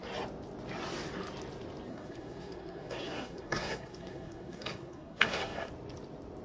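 A spoon stirring bow tie pasta through a thick cream sauce in a skillet, with a few sharp clicks and knocks, the loudest near the end.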